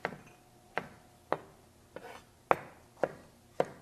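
Chef's knife cutting sweet bell pepper on a plastic cutting board: about half a dozen sharp knocks of the blade on the board, roughly two a second.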